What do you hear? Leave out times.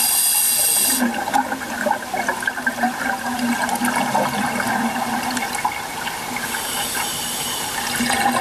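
Scuba diving regulator breathing underwater.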